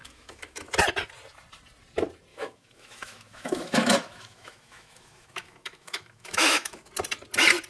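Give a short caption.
Irregular light knocks, taps and scrapes of wooden window-frame pieces being handled and fitted around a glass pane, over a faint low hum.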